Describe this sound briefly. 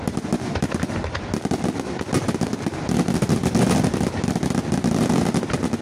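Fireworks display in a dense, unbroken barrage of aerial shell bursts and crackling.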